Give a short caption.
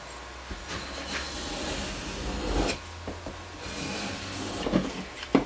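A high-carbon spring-steel knife blade drawn by hand across a sharpening stone: several slow scraping strokes.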